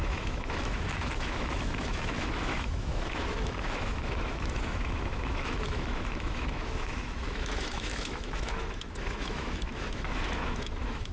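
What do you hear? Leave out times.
Wind rushing over an action-camera microphone, mixed with mountain-bike tyres rolling fast over gravel and dirt and the rattle of the bike on rough ground.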